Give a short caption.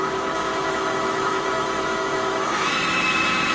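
You Ji YV-1200ATC CNC vertical boring mill running, a steady rushing noise under a machine whine.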